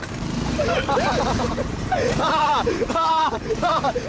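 Young people laughing and exclaiming in short excited bursts over the steady noise of a moving car.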